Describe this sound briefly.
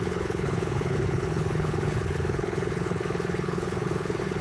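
Small single-cylinder four-stroke engines of a Honda CT90 trail bike and a Honda CRF50 minibike running steadily at low, even cruising speed, with no revving.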